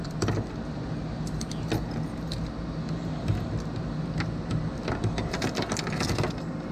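Keys jangling and clicking as a key works the lock on a plastic truck-bed toolbox's lid latch, in a run of small irregular clicks. A steady low hum runs underneath.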